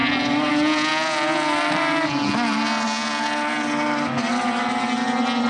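Mazda RX-7 race cars' 13B rotary engines screaming at high revs while racing, the engine note stepping down in pitch twice along the way.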